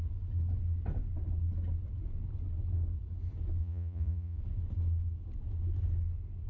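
Steady low rumble of a moving vehicle heard from inside, with a single short knock about half a second in.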